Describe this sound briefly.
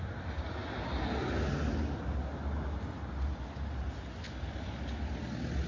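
Street traffic on a wet road.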